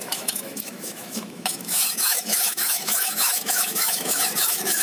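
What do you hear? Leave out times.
A long steel knife blade is sharpened on a flat sharpening stone, after a few light knocks as the stone is set down.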